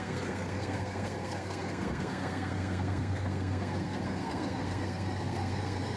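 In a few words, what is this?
combine harvester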